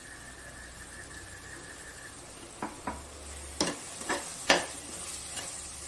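Metal spatula scraping and knocking against the pressure cooker pot while stirring thick frying masala: a handful of strokes from about two and a half seconds in, over a faint steady sizzle.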